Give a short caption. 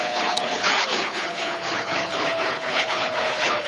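Bung fai talai, a spinning Thai ring rocket, climbing under thrust: a dense rasping crackle from its burning motors.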